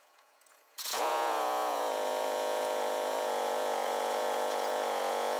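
Touring motorcycle engine starting about a second in. It settles quickly from a brief high rev into a steady idle.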